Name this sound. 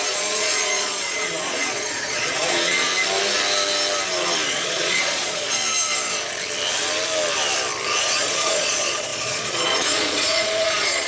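angle grinder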